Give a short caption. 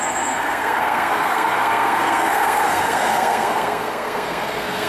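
Boeing 747-400 freighter's four turbofan engines at takeoff power during the takeoff roll: steady jet noise that swells and eases as the aircraft passes.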